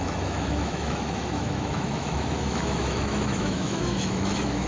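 Heavy Isuzu truck hauling a loaded tipper trailer, its diesel engine running and tyres rumbling on the road as it drives close past, a steady low rumble with road noise.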